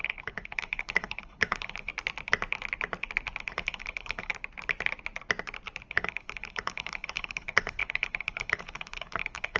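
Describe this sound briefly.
Continuous fast typing on a clear polycarbonate Obliterated75 mechanical keyboard with an FR4 plate, lubed Alpaca linear switches with TX films, and SA profile keycaps: a dense, unbroken stream of keystrokes.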